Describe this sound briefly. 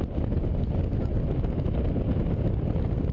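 Steady wind noise from the airflow over a tandem paraglider in flight, buffeting the microphone as a dense low rumble.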